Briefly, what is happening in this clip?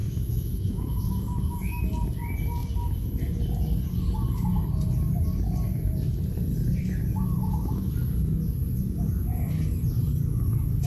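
Birds chirping on and off in short calls, with one brief trill of quick repeated notes, over a steady low background rumble.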